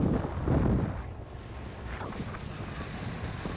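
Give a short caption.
Airflow rushing over a paraglider pilot's camera microphone in flight, buffeting unevenly.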